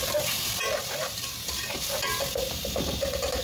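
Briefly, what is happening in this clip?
Metal slotted spatula scraping and clicking against a steel pot while stirring a tomato sauce that sizzles in hot oil.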